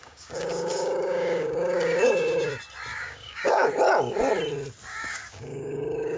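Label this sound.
dog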